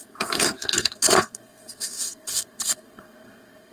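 Short rustling strokes of a brush and hands working over the metal body and shutter mechanism of a disassembled Kiev-17 camera, clearing out debris. A few louder strokes come in the first second and a half, then softer ones around two to three seconds in.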